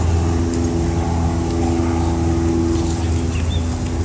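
A steady low mechanical hum with several steady tones over it, unchanging throughout.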